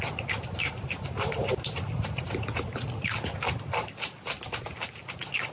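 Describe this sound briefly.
Chewing and crunching of raw cucumber.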